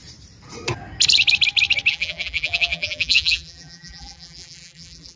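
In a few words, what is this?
songbird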